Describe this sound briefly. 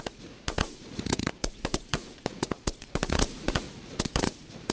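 Fireworks firing from the ground close by.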